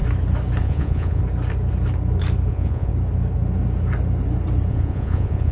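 Gold-backed playing cards being handled and laid out on a cloth-covered table: scattered, irregular light clicks and snaps of the cards, over a steady low hum.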